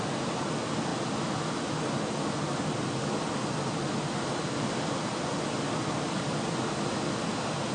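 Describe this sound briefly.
Siklawa mountain waterfall, a steady unbroken rush of water cascading down a rocky cliff.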